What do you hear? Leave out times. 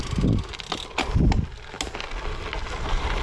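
Gravel bike tyres rolling and crunching over a loose dirt-and-gravel trail, with sharp ticks of stones.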